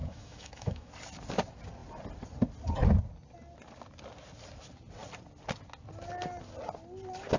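A stack of folded newspapers being handled and squared: paper rustling with a series of sharp knocks, the loudest a heavy knock about three seconds in.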